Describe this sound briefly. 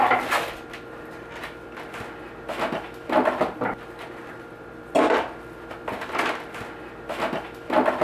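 Kitchen handling noises: irregular clatters and rustles as packets, bottles and containers are picked up and set down on a wooden counter and ingredients go into a steel bowl of ground beef.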